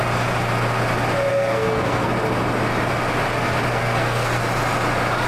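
Bombardier R179 subway train standing at the platform with its doors closed, its air conditioning and onboard equipment humming steadily.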